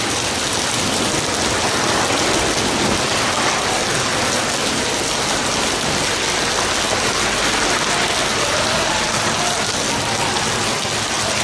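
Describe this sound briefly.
Steady rain falling, heard as an even hiss without letup.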